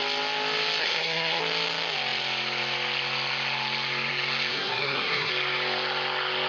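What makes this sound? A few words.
race car engine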